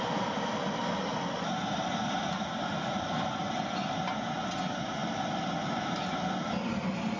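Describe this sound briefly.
A gas torch blowing flame into firewood under large cast-iron pans, making a steady rushing noise.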